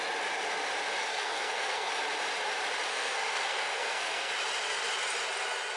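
PKP Intercity passenger coaches rolling past on the rails, a steady running noise of wheels and bogies that begins to fade near the end as the last coach moves away.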